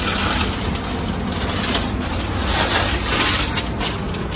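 Rustling and crinkling that comes and goes in two waves, over a low steady hum.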